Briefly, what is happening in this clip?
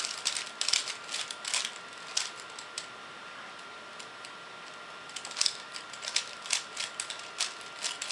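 A 3x3 Rubik's cube being turned quickly by hand.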